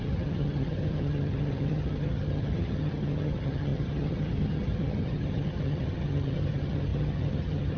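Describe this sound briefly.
Cabin noise inside an Embraer 190 airliner with its GE CF34 turbofan engines running.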